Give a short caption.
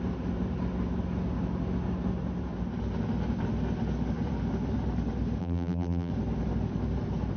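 Race car engine running at a steady held speed in a garage stall, an even drone.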